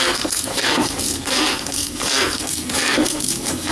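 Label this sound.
ratchet wrench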